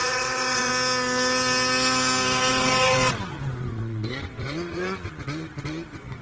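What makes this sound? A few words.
snowmobile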